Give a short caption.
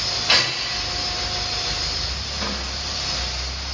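JCB loader's diesel engine running steadily as its forks push a heavy metal lathe, with several sharp knocks.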